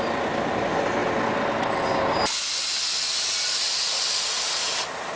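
Inside a Scania CN113ALB city bus: engine and road noise rumbles in the cabin. About halfway through, the rumble drops away and a loud, steady hiss of compressed air from the bus's air system takes over, ending abruptly after about two and a half seconds.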